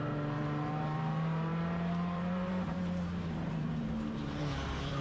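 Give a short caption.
A tuner race car's four-cylinder engine heard from inside the cabin, running hard under load.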